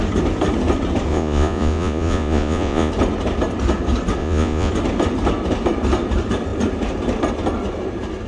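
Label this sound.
steam train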